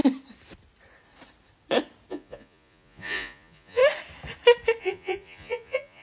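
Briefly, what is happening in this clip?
A dog whining and grumbling in a string of short moans that bend up and down in pitch.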